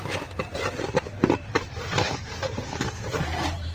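Hands rubbing and mixing puffed water lily seeds (dhyaper khoi) into hot, sticky jaggery: an irregular rustle with many small clicks.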